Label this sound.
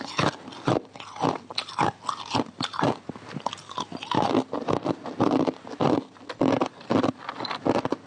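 ice crunching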